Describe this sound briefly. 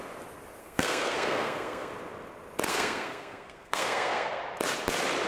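Weco Firefly consumer firework battery firing shot after shot.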